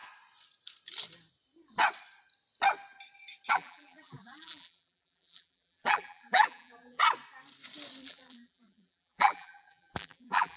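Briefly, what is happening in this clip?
Village hunting dog barking in short, sharp, high barks, about a dozen spaced irregularly, at something hidden in the undergrowth where mice or snakes seem to be.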